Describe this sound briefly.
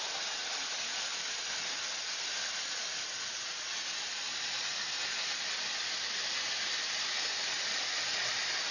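Plasma cutter torch cutting metal.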